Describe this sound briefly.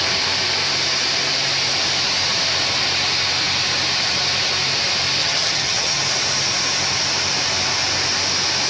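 Homemade band sawmill ripping a mahogany log, blade running through the wood with a loud, steady hiss over the low, even drone of its drive.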